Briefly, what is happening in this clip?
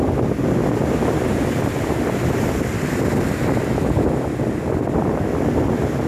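Waves breaking on a sandy beach, with wind buffeting the microphone: a steady, even roar.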